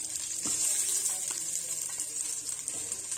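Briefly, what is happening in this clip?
Sliced onions sizzling in hot ghee in a steel pot, a steady high hiss, with a couple of soft knocks as more onion pieces drop in.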